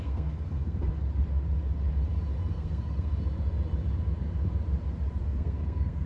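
Alstom Citadis X05 low-floor tram moving slowly past at close range: a steady low rumble, with a faint high whine in the middle.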